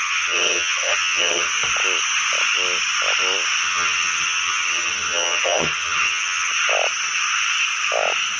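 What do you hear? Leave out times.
A dense chorus of frogs calling at a pond.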